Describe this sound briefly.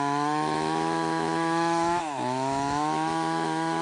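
ZMC5566 two-stroke chainsaw running at high speed.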